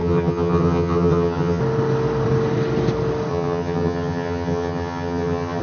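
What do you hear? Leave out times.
Excavator's diesel engine idling steadily with a constant whine.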